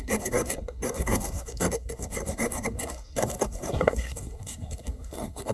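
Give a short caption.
A rusty iron skeleton key being scraped with a knife blade against a wooden board, in repeated scratchy strokes.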